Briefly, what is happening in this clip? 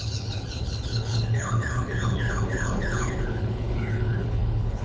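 Laughingthrush (khướu) singing continuously, switching between many phrases: rapid high trills and runs of loud, falling whistled notes.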